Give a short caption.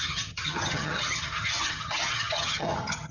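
A spoon stirring a wet, liquid mixture in a metal frying pan.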